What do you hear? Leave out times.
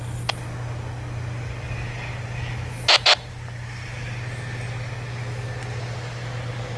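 Empty coal hopper cars of a freight train rolling past at speed.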